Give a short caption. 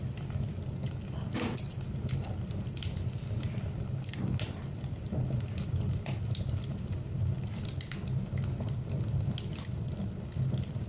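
Wood logs burning in a fireplace.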